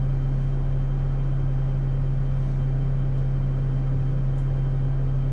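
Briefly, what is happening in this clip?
Simulated diesel engine of a Dennis Dart single-deck bus idling in the OMSI bus simulator, a steady low hum that does not change.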